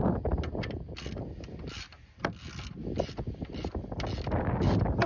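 Hand tools working the 21 mm nut and bolt of a Range Rover L322's rear upper suspension bush: rapid ratcheting clicks and metal clinks in uneven strokes, with a short pause about two seconds in.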